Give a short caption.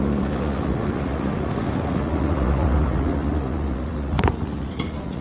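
Low steady hum of an arc welding machine.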